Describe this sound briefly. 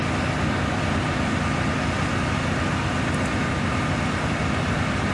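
Large truck crane's diesel engine running steadily at a constant speed, a low even drone.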